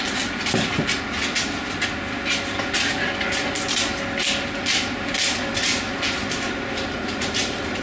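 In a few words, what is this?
dog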